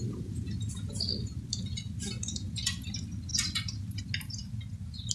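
Wind rumbling on the microphone under a stormy sky, with short, sharp high-pitched clicks and chirps scattered throughout, several a second at times.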